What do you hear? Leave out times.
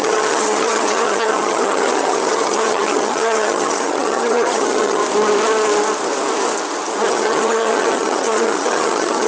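Bee buzzing.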